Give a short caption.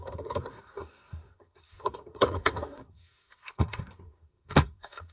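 Paper, lace and embossing plates clicking and knocking as they are laid together.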